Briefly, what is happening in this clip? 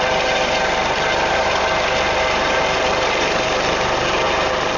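Coast Guard HH-65 Dolphin helicopter hovering, its turbine engines and rotors running steadily with a constant whine over a dense rush of rotor noise.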